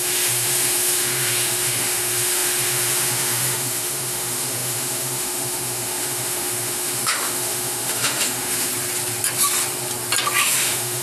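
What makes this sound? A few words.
griddle frying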